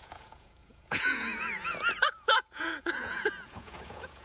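A person's wordless voice with a wavering, gliding pitch, from about a second in to about three and a half seconds in, over a low steady rumble.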